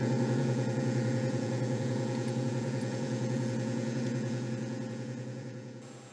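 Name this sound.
model railway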